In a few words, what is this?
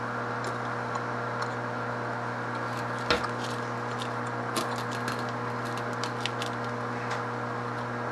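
bread knife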